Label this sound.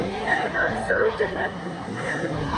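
human voice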